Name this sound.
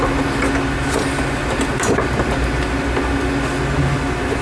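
welder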